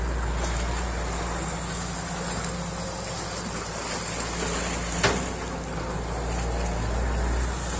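SANY SY215C excavator's diesel engine running steadily as the machine digs a ditch in wet mud, with a single sharp knock about four and a half seconds in.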